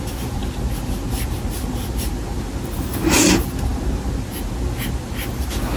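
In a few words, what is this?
paintbrush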